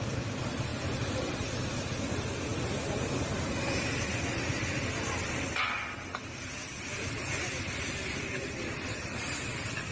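Steady hiss of a high-flame gas burner under a wok of sizzling paneer chili, with a metal ladle stirring in the wok. The noise drops briefly about five and a half seconds in.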